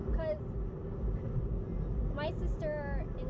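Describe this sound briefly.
Steady low rumble of a car driving, engine and tyre noise heard from inside the cabin, with voices talking on and off over it.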